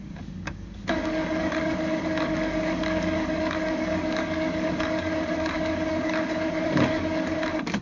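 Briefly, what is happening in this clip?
Epson L3150 inkjet printer's internal motors running during a print-head cleaning cycle.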